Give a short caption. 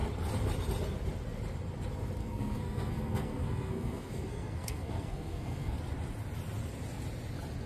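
Street traffic with trams passing: a steady rumble of road vehicles and tram wheels.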